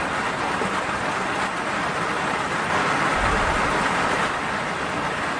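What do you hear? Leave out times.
Steady rain falling, an even, dense hiss.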